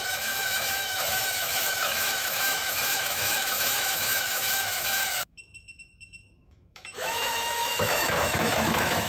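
Small DC motor and plastic gearing of a skeleton grinding-mill toy running steadily with a whine, overdriven from a 25 V bench supply. It cuts out about five and a half seconds in, then comes back louder on 30 V with rapid clattering as the plastic skeleton rattles itself apart.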